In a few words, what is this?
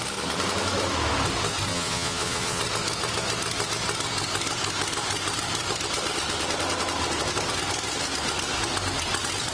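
car engine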